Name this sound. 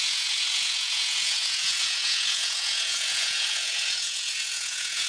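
toy gear motor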